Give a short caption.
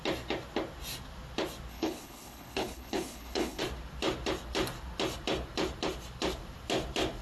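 Chalk writing on a chalkboard: a quick string of short taps and scrapes as Korean letters are drawn stroke by stroke.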